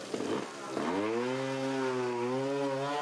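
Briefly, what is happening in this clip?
Trials motorcycle engine revving hard under load on a steep climb.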